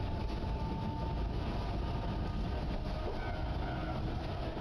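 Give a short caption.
Sangi Railway Hokusei Line narrow-gauge train heard from inside the car while running: a steady, loud noise of wheels on rail. Several thin whining tones slowly glide up and down in pitch through most of it.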